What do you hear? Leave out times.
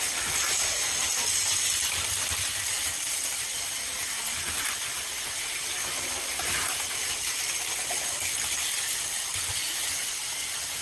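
Battery-powered Plarail toy trains running on plastic track: a steady whirring rattle of small motors and wheels, with scattered clicks and clatter.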